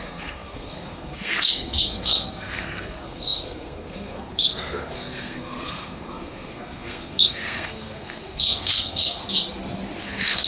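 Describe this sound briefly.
Night insects such as crickets keeping up a steady, high trill.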